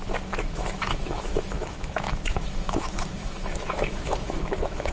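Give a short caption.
Close-miked chewing and biting of spicy stir-fried pork skin, with many small clicks throughout.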